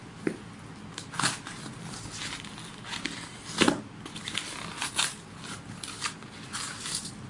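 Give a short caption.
Paper-and-cardboard shipping package being handled and torn open by hand: irregular crinkling and tearing.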